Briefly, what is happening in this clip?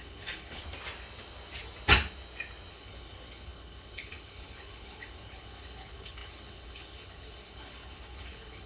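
Cutlery clinking on a plate.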